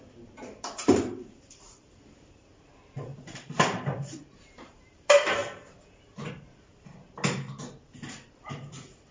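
Plastic parts of a food processor being handled and fitted together: a run of irregular clacks and knocks as the bowl and lid are set in place, the sharpest about five and a half seconds in.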